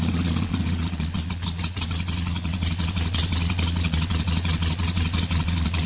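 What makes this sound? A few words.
motorcycle engine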